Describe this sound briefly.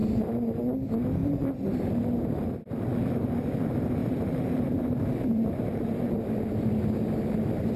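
DJI F550 hexacopter's motors and propellers running in flight, recorded from the onboard camera: a steady humming drone mixed with rushing air noise.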